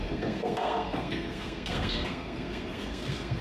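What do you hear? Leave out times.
A few short knocks and clatters, about four spread through, over a steady background hiss.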